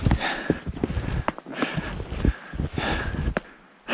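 Footsteps crunching through deep fresh snow, about two steps a second, uneven, with small sharp clicks between them.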